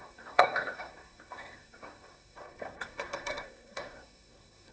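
Metal sieve and stainless steel saucepan knocking and clinking while stock is strained: one sharp knock about half a second in, then a string of lighter taps and rattles.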